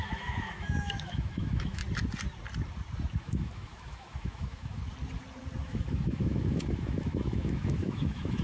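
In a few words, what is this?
rooster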